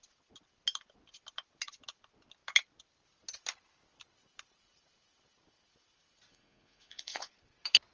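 Paint tins and a plastic mixing cup handled on a metal bench during paint mixing: a string of short, sharp clinks and clicks, most in the first half, with a last loud click near the end.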